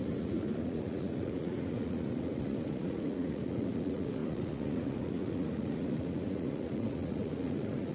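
Steady rush of a river in high flow, whitewater pouring over a low rock weir close by.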